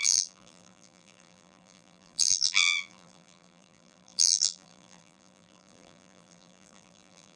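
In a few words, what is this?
macaw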